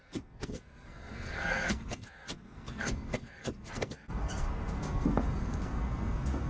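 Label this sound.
circular saw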